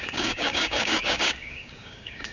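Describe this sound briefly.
A Bahco Laplander folding saw cutting a stop cut around a sweet chestnut log, in bursts of quick back-and-forth strokes with short pauses between them.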